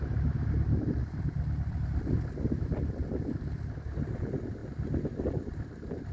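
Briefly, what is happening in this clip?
Wind buffeting the microphone, a heavy low rumble that rises and falls in gusts.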